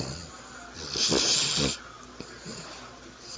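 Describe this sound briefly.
Boston terrier snoring.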